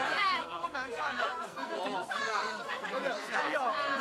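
A crowd of people talking at once, many excited voices overlapping in a large room.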